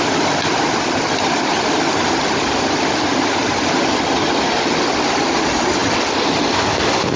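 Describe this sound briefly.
Steady rush of river water flowing over shallow rocks and rapids.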